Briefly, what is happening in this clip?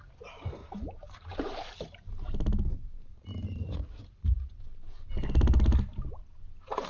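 A hooked bass splashing and thrashing at the water's surface beside the boat as it is fought in and landed, in a run of irregular splashes.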